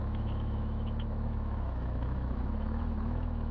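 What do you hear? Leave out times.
BMW R1200 GS Adventure's boxer-twin engine running under way on a dirt trail, its pitch rising and falling a little with the throttle over a steady low rumble.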